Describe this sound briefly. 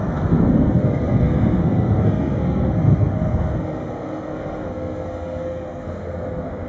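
Sennebogen 870 M material handler's engine and hydraulics running as the empty grapple lifts and the machine slews.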